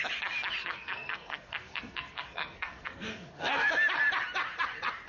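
Snickering laughter: a fast run of short, high-pitched 'heh' pulses, about five a second, breaking into a longer held laugh about four seconds in.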